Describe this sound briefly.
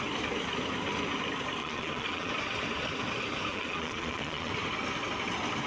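Tubewell boring rig's engine running steadily, with muddy drilling water gushing from the rig's discharge pipe and splashing into a pit.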